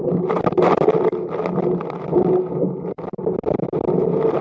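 Hurricane-force wind blowing hard in gusts and buffeting the microphone, with the sound briefly cutting out a few times in the second half.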